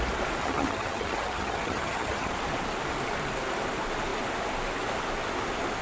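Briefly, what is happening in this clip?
Shallow rocky stream running steadily over stones, with a few splashes and knocks scattered through it from bare feet wading in the water.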